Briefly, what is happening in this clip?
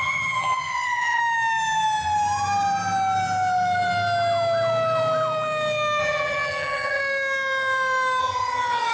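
Fire engine siren, its pitch sliding slowly and steadily down through the whole passage.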